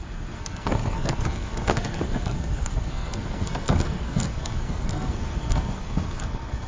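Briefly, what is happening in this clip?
Velomobile rolling on pavement.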